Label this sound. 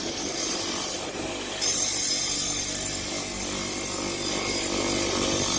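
bench grinder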